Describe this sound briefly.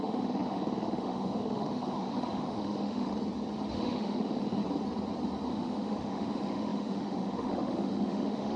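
Single-engine light airplane's piston engine running steadily as the plane taxis, its propeller turning.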